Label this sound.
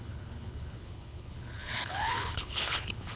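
pet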